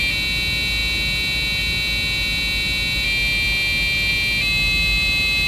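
Piezoelectric buzzer from an old dial-up modem, driven by a PIC microcontroller's square wave, playing steady tones that step to a new note about every second and a half as it runs up a major scale. The scale is a little bit off, with the half steps about 10% out, because the pitch is set by a delay loop without enough resolution.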